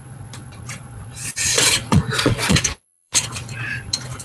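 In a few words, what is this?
handling noise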